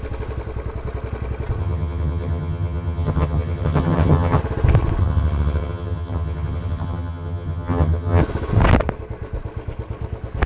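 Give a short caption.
Royal Enfield 350 single-cylinder motorcycle on the move with wind rushing over the microphone.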